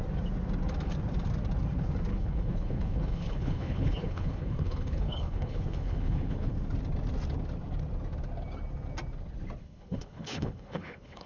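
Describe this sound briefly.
A vehicle's engine and tyres on a dirt road, heard from inside the cabin as a loud, steady low drone.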